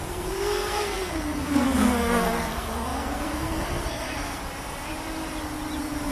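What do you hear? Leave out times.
Morphite 180 mini quadcopter's brushless motors and propellers buzzing in flight, the pitch rising and falling again and again as the throttle changes.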